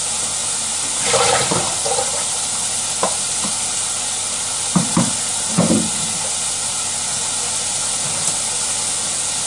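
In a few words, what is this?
frying food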